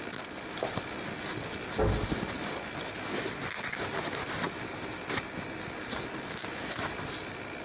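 Hands handling a plush toy rice ball: its fabric nori wrap rubs and pulls in short scratchy scrapes, with a few light clicks and a soft bump about a third of the way in.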